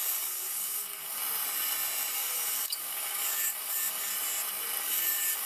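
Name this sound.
bench grinder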